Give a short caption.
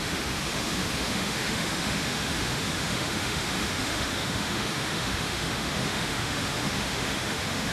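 Steady rush of falling water from a waterfall.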